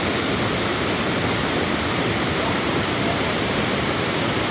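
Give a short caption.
Cold lahar flood, a fast muddy volcanic mudflow, rushing past in a steady, unbroken wash of water noise.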